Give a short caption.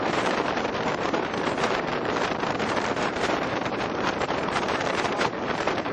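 Wind rushing steadily over the microphone while riding in the back of a moving truck, with the truck's road noise underneath.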